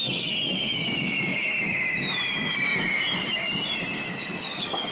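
Correfoc fireworks: several hand-held whistling fireworks going at once, their high shrill whistles overlapping and sliding slowly down in pitch over a steady hiss, fading a little near the end.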